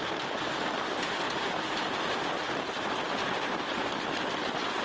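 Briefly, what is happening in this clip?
Steady road noise of a moving vehicle: engine, tyres and rushing wind, heard from on board as it drives along.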